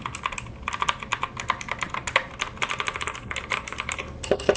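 Typing on a C3 Tech KGM 1200 full-size mechanical keyboard with blue switches: a fast run of sharp, clicky keystrokes, the noisy sound typical of blue switches.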